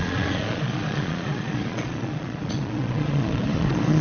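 Steady background noise with a few faint small clicks, two of them near the middle, as loose stripped wire ends are handled and untwisted.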